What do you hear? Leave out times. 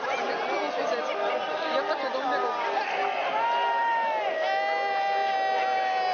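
A crowd of marchers talking and calling out over each other, many voices at once, with a few long drawn-out calls.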